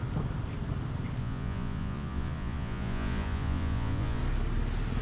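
Steady road-traffic rumble, a continuous low drone of passing vehicles with no single event standing out.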